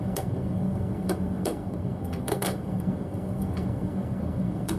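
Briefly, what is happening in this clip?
Fingers pressing stickers onto a hard plastic Beyblade stadium: a handful of light, irregular clicks and taps on the plastic over a steady low hum.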